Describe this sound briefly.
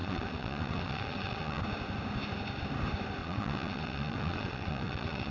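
Watercraft engine running steadily at speed, with wind buffeting the microphone and water rushing against the hull.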